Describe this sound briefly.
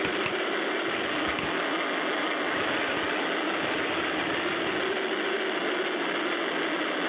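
1:16 radio-controlled Tiger I tank running and driving: a steady engine-and-drive noise.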